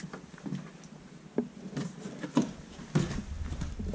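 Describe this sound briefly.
Scattered knocks, clicks and rustles of someone moving and stepping among junk and insulation.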